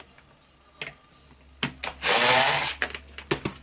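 Bosch cordless drill-driver with a PH2 bit spinning once, briefly, about two seconds in, unscrewing a screw from a power tool's plastic housing. Clicks and knocks of handling come before and after it.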